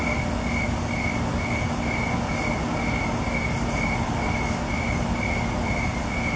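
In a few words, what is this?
cricket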